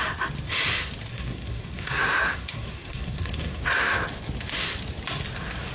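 A young woman's faint breathing: four short, weary breaths and gasps, a second or two apart, over a low steady room rumble with a few small clicks.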